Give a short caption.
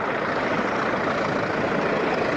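A train running, heard from an open carriage window: a steady rush of wind and running noise, with the two English Electric Class 20 diesel locomotives working at the head.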